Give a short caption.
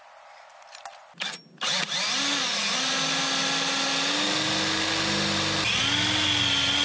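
Power drill boring a hole through 1/8-inch aluminum bar stock for a backing plate. After a couple of short knocks.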